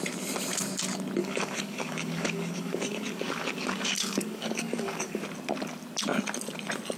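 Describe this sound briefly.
Close-up chewing of rice noodles and marinated mussels: soft wet mouth clicks and smacks.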